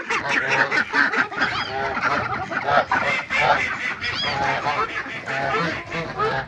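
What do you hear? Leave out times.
A flock of domestic geese honking, many calls overlapping, as they crowd in to feed.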